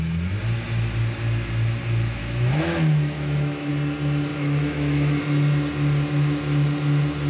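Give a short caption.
Yamaha 242 jet boat's engines running under way.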